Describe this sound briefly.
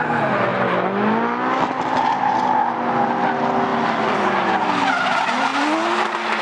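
Drift cars sliding with tyres squealing, their engines revving up and down repeatedly as they are held at high revs through the corners.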